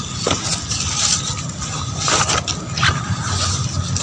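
Soft rustling and scraping with scattered small clicks, as cucumber leaves and vines brush against a handheld phone moving through the plants.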